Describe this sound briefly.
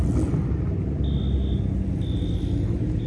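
Modified car engines accelerating past one after another.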